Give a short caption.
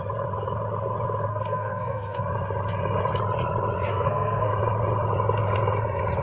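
JCB 3DX backhoe loader's diesel engine working under load as its front bucket pushes through pomegranate bushes.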